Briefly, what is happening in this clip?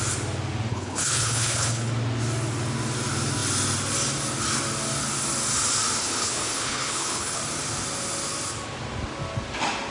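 Dental chair unit hissing: several short blasts.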